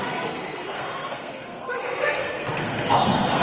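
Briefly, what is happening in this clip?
Volleyball rally in a gym.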